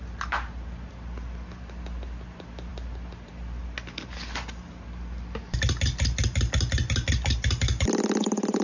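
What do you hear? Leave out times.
Light handling sounds: plastic bag rustling and scattered clicks and taps of a metal spoon in a bowl.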